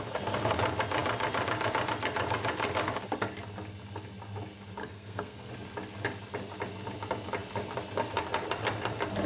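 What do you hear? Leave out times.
A motor-driven meat grinder running with a steady hum while it grinds chocolate bars, a dense rapid crackling rattle over the motor.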